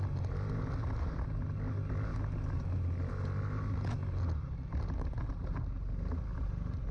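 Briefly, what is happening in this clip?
Honda CRF dirt bike engine, heard close from the bike itself, revving up and down through the ride, with frequent knocks and rattles over the rough track.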